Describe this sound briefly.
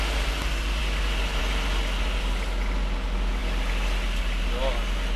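Motorcycle engine running steadily while riding along a road, with heavy wind rumble on the microphone.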